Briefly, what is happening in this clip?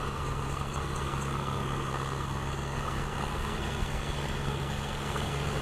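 Kubota tractor's diesel engine running under load as it drives a rear rotary tiller through wet mud.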